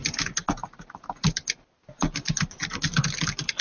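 Typing on a computer keyboard: a run of quick, irregular key clicks with a brief pause about halfway through.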